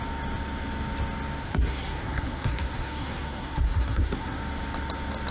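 A few soft knocks and clicks of a computer mouse and keyboard being handled on a desk, about two seconds in, again near three seconds, and a short cluster about four seconds in, over a steady low hum and a faint steady tone.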